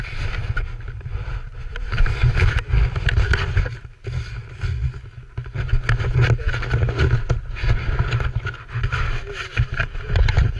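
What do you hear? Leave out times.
Skis scraping and hissing over snow.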